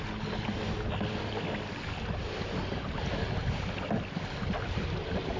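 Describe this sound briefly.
Pedal-drive fishing kayak under way on calm water: a steady swish of water along the hull, with light wind on the microphone and a couple of faint knocks.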